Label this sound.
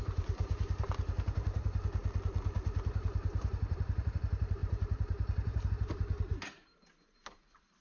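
motorcycle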